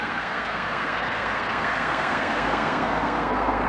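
Road traffic noise, with the hiss and rumble of a car on the road growing louder towards the end.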